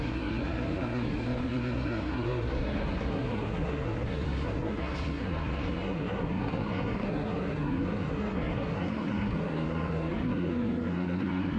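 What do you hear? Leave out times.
A 2022 Honda CRF250RX dirt bike's single-cylinder four-stroke engine running hard at high revs while accelerating to about 100 km/h on a gravel road.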